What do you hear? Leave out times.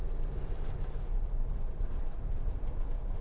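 Swift Kon-Tiki Sport 574 motorhome on the move, heard from inside the cab: a steady engine and road rumble at a constant level.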